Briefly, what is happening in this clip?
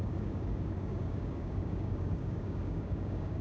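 Cab noise of a Volvo VNL860 semi truck cruising on the highway: a steady low rumble of the diesel engine and tyres on the road, with no changes in pace.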